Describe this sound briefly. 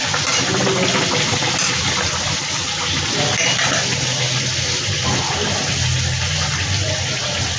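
Whole-wheat puri deep-frying in hot oil in a kadhai, a steady sizzle. A metal slotted spatula taps and scrapes against the pan in a few short clusters of clicks while the puri is pressed and turned.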